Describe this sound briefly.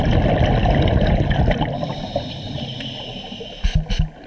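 Scuba regulator breathing underwater.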